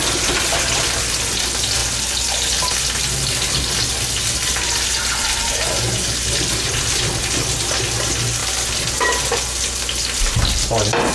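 Frozen king dumplings sizzling steadily in an oiled frying pan. A light metal clink near nine and a half seconds in and a loud metal clank near the end.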